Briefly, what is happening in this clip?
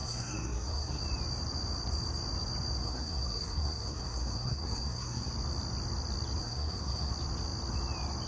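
Steady high-pitched insect chorus, a continuous trill, with a few faint short chirps scattered through it and a low rumble underneath.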